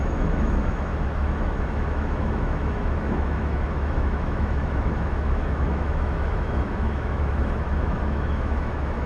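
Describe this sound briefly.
Running sound inside a JR Central 373 series electric multiple unit's KuMoHa motor car: a steady rumble of wheels and running gear on the rails.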